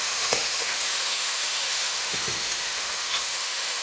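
Tiger prawns and sliced garlic frying in olive oil in a pan, a steady sizzle, with one light knock about half a second in.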